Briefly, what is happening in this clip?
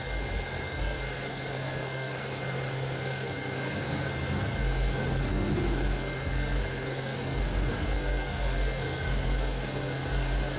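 SMD hot air rework gun blowing steadily.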